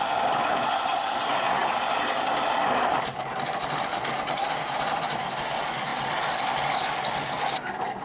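A hand-held turning tool cutting a spinning wooden chisel handle on a treadle lathe, making a steady rasping hiss. The sound changes abruptly about a third of the way in, and again near the end, where it turns duller.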